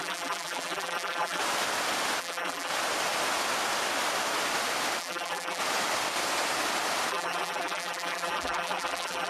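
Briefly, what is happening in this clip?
Waterfall cascading down a rock face.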